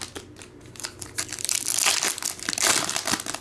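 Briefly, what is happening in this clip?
Foil trading card pack wrappers being torn open and crinkled by hand, in repeated bursts of rustling with short lulls between.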